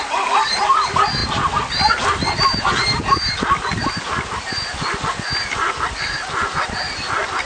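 Plains zebras calling, many short overlapping barking yelps in quick succession, with a low rumble underneath from about half a second in.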